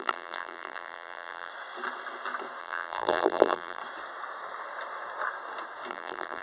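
Model passenger train running on its track, faint and quiet: light wheel clicking with a short louder clatter about three seconds in.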